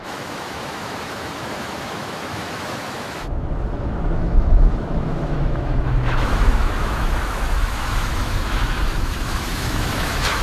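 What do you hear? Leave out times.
Abruptly cutting ambient recordings. First a steady low road rumble inside a first-generation Toyota Tundra's cab as it drives in the rain.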